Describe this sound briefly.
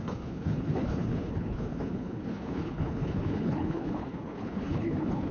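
Kintetsu 2800-series electric train, coupled to a 1233-series set, pulling into the station.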